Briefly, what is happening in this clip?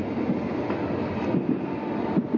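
Berlin U-Bahn class H train running through the tunnel, heard from inside the car beside the doors: a steady rumble of wheels on track.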